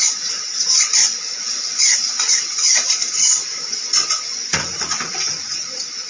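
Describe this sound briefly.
A metal spatula scraping and clinking against an aluminium kadai while onions and spices fry in oil.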